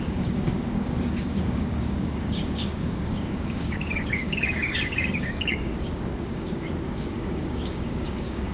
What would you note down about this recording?
Birds, In a small park, Traffic Sound, The weather is very hot, Zoom H2n MS+XY